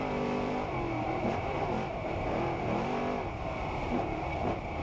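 Trophy Truck's 900 hp engine heard from inside the cab. It holds a steady high note for about a second and a half, then runs rougher, its revs swinging up and down with the throttle.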